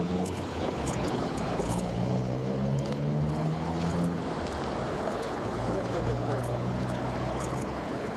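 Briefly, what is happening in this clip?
Street traffic with a motor vehicle accelerating away through its gears.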